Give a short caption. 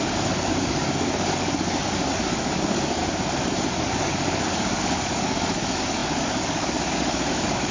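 Friendship Fountain's tall water jets spraying and splashing, a loud, steady rush of water.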